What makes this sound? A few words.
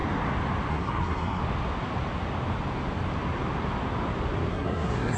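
ambient noise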